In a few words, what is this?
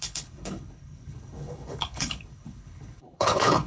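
gas stove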